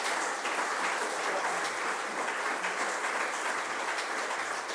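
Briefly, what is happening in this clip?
Audience applauding.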